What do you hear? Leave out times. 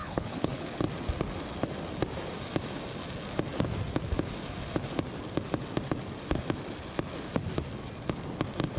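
Aerial fireworks display: shell bursts going off in quick succession, a dense, continuous run of bangs and pops that doesn't let up.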